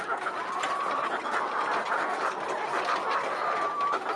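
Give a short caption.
Many caged white laying hens clucking together in a steady, dense chorus of short calls, with scattered small clicks throughout.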